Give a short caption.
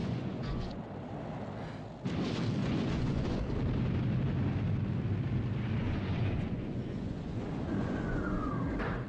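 Film explosions over a continuous rumble of fire and blasts, with several big surges.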